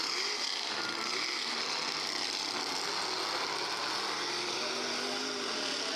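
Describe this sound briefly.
Mega truck engines revving on the mud-bog course, their pitch rising and falling over a constant high hiss.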